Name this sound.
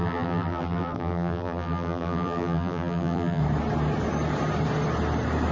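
vehicle engine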